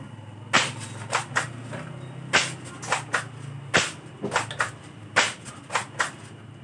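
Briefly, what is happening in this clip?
Spring-powered airsoft pump-action shotgun, a Mossberg 590A1 replica, being racked and fired over and over: about a dozen sharp plastic clacks, often in quick pairs or threes, from working the pump and releasing the spring. A steady low hum runs underneath.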